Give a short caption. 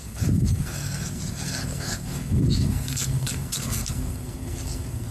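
Pencil scratching on sketch paper in short strokes, with a few low thumps of the paper or phone being handled close to the microphone.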